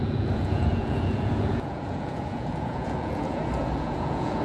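Electric tram running on street rails, a steady low rumble with city street noise. About two seconds in, the sound drops suddenly to a quieter, steady street hum.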